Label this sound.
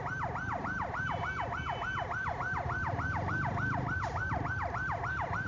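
siren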